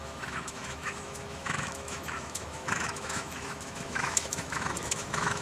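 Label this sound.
horse hooves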